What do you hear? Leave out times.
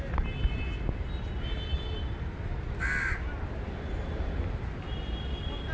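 Crows cawing: several short, harsh caws at irregular intervals over a steady low background rumble.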